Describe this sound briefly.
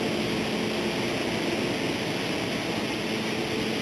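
Horizontal beam panel saw at work on a stack of plywood panels.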